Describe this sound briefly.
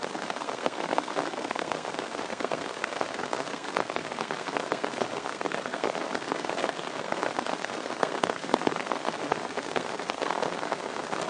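Torrential rain, about 80 mm an hour, pouring down steadily: a dense patter of drops over an even hiss.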